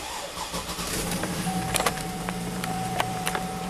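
2005 Cadillac Escalade's electrical accessories coming on: a steady low hum rises about a second in, joined shortly after by a high steady whine, with a few light clicks.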